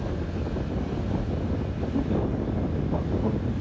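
Wind buffeting the microphone of a phone carried on a moving scooter: a steady low rumble of rushing air, mixed with the scooter's running and road noise.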